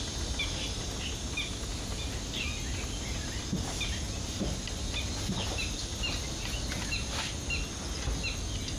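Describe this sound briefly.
Outdoor wetland ambience.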